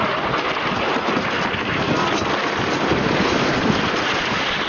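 Rushing wind on the microphone of a camera riding a wooden roller coaster, mixed with the rumble of the coaster train running along the track. The noise is steady and loud throughout.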